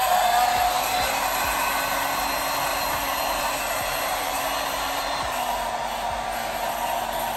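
Handheld hair dryer switched on a moment in, then running steadily on its warm setting, loud and even, a sound likened to a maize mill.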